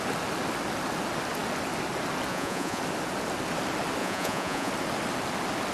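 Shallow river rushing steadily over rocks, with a couple of faint scrapes as a knife blade shaves curls down a wooden stick.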